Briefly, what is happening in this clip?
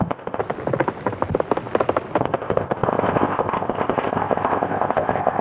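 A group of horses galloping hard, a dense continuous rattle of hoofbeats on a dirt road.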